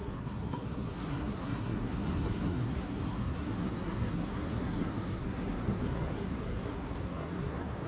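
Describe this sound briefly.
Small ocean waves breaking and washing up a sandy beach.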